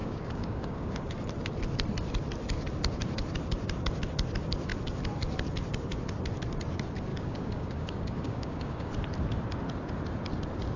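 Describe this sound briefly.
Flour being sifted through a hand-shaken, wooden-rimmed drum sieve: a quick run of light ticks and taps as the sieve is shaken, over a steady low rumble.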